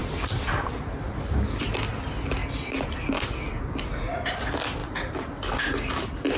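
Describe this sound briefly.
Close-miked chewing and mouth sounds of a person eating rice and curry with her fingers.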